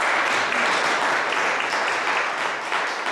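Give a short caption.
Audience applauding.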